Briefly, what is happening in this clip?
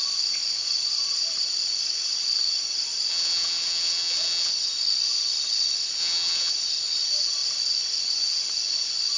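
Rainforest insect chorus: a dense, steady high-pitched shrilling of many insects holding constant pitches.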